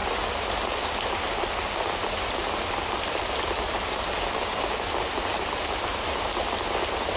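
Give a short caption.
Steady rain falling: a constant hiss dotted with many small drop ticks, even throughout.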